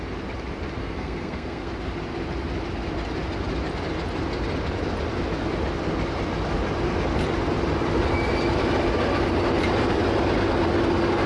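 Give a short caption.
Diesel-electric locomotive approaching and passing close by.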